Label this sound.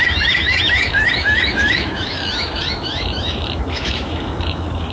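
bird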